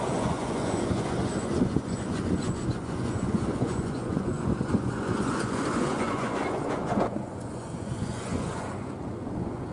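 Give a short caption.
Heavy loaded diesel lorries driving past: a steady, dense rumble of engines and tyres on the road.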